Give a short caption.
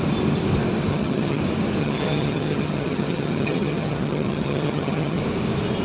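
Steady low rumble of running vehicle machinery.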